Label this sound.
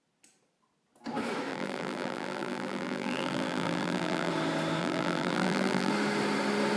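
blender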